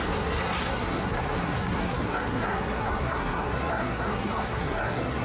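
Phone keypad tones as a number is dialled: about nine short two-tone beeps in quick succession, over steady background traffic noise.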